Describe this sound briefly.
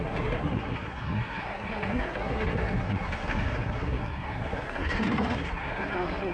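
Mountain bike descending a dirt flow trail.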